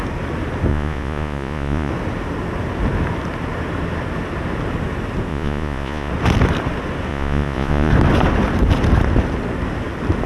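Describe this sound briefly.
Typhoon-force wind buffeting the microphone in a continuous low rumble.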